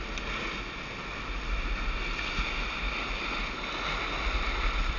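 Sea surf washing and churning over shoreline rocks: a steady rushing noise that swells a little past the middle.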